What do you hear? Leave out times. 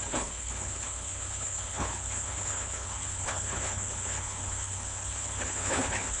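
Crawler excavators working.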